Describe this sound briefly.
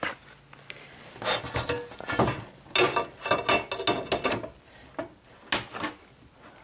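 Laser engraver's roller (gantry) assembly being slid onto the metal frame rails and the frame handled on a wooden bench: scattered knocks, clicks and rubbing.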